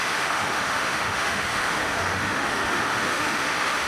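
Steady road and wind noise of a moving car, heard from inside the vehicle, with a brief low hum in the middle.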